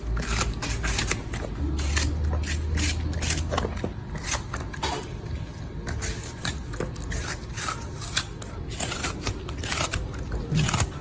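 Shiba Inu puppy biting into and chewing a raw apple held out by hand: a fast, irregular run of crisp crunches.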